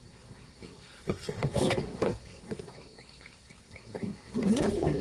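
Kayak paddle strokes, with knocks and splashes at the hull; the loudest comes near the end. In the background, short rising chirps repeat steadily at about four a second.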